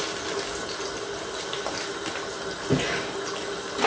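Tomato and pepper stew sauce simmering in a stainless steel pot, a faint bubbling under a steady low hum. There is a small knock about three seconds in and a louder short clatter near the end.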